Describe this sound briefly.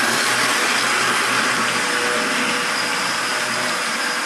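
HO scale model diesel locomotive running past on the track.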